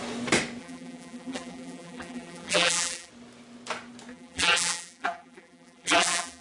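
Pneumatic narrow-crown stapler firing three times, about one and a half to two seconds apart, driving 1-inch staples through wooden shims into a hive cover frame. Each shot is a sharp crack that dies away quickly.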